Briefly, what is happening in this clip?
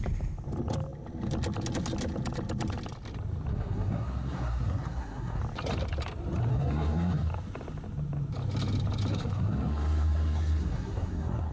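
Small boat's outboard motor running at low speed.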